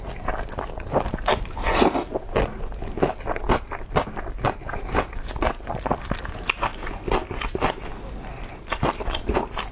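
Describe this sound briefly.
A person eating black bean sauce noodles with chopsticks.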